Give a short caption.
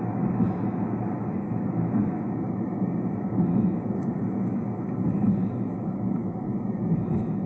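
Steady road and engine noise of a moving vehicle, heard from inside its cabin, muffled.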